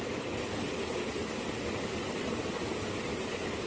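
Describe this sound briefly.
Fast-flowing water of a narrow irrigation canal rushing and churning white close by: a steady, even rushing noise.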